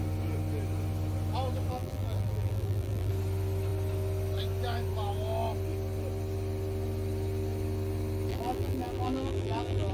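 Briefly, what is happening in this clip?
Heavy lifting machine's engine running at a steady, even speed while it holds a concrete septic tank on chains and lowers it into the pit.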